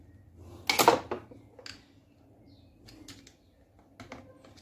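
Screwdriver tips prying and scraping against a steel Seeger circlip on a shaft of a Gilera 200 engine: a loud cluster of metallic clicks and scraping about a second in, then a few small scattered clicks. The clip is being levered open with screwdrivers rather than circlip pliers.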